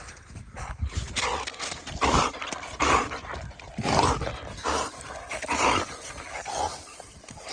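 German shepherd panting hard after a fetch run, close to the microphone: a string of short rough breaths, roughly three every two seconds.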